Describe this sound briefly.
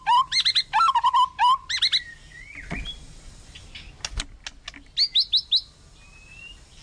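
White-rumped shama singing loudly.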